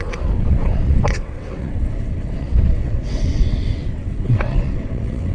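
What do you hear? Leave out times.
Wind buffeting the microphone of a GoPro on a moving fixed-gear bike, with steady low rumble from the tyres rolling on asphalt. A few sharp clicks and rattles from the bike come through now and then.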